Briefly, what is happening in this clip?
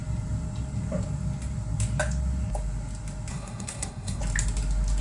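Cooking oil poured from a plastic bottle into a wok, with small clicks and knocks of the bottle being handled, over the steady low rumble of a lit gas burner.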